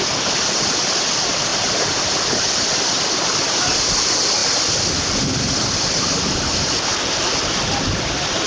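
Floodwater rushing down a street in a torrent: a steady, loud rush of water.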